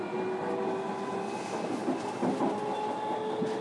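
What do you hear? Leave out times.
A JR Kyushu 305 series electric train running, its VVVF inverter and permanent-magnet traction motors giving several whining tones that climb steadily together as the train accelerates, over constant wheel-on-rail noise.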